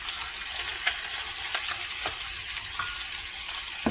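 A mutton snapper fillet sizzling steadily in a frying pan of butter, oil and softened tomatoes. A spatula makes a few light knocks against the pan, the firmest about four seconds in.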